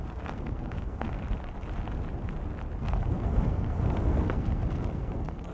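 Strong storm wind buffeting the microphone: a steady rushing noise, heaviest in the low end, that swells about three and a half seconds in and eases near the end.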